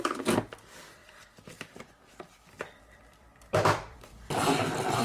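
Plastic salad spinner: the lid is knocked and clicked into place with several light clicks and one sharp knock about four seconds in, then the basket starts spinning with a steady whir.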